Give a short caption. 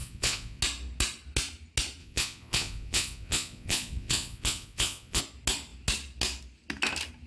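A hammer tapping the spine of a knife blade to drive it down through a bamboo pole and split it.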